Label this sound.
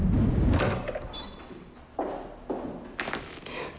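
wind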